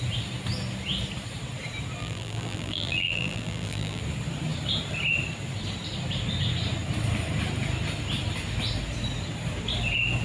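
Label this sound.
bird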